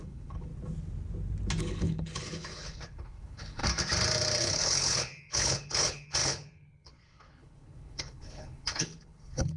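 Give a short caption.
Power tool driving the top nut of a rear shock absorber through a socket on a long extension, run in short bursts.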